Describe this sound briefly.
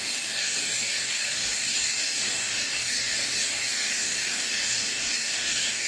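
Steam locomotive No. 473, a K-28 class 2-8-2, standing still and venting steam with a loud, steady hiss.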